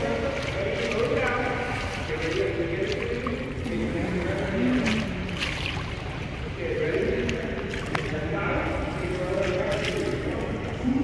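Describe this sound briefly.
Indistinct voices and water splashing in an indoor swimming pool.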